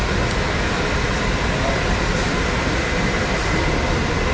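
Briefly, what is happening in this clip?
Steady low rumbling background noise of a large warehouse-style store, with a faint constant hum and no distinct events.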